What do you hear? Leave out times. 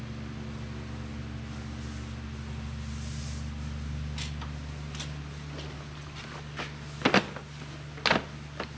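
A steady low machine hum.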